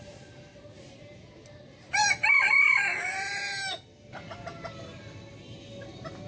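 A bantam rooster crows once, about two seconds in: a loud crow lasting about two seconds that breaks and bends in pitch before trailing off.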